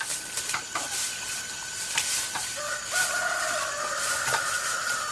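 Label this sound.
rooster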